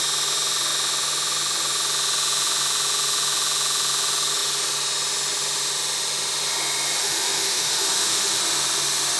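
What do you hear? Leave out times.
2x42 belt grinder running with its abrasive belt grinding metal: a steady motor hum under a continuous high hiss from the belt.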